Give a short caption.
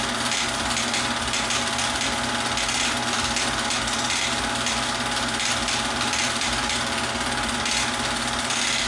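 Super 8 film projector running with a steady mechanical whir.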